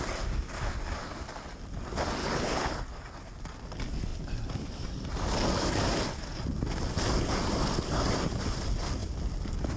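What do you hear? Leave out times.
Wind rumbling on the camera microphone of a skier heading downhill.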